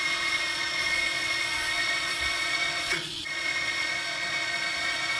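Brushless motors of a home-built FPV drone spinning without propellers, worked from the radio transmitter: a steady high whine that dips briefly about two and a half seconds in and then picks up again.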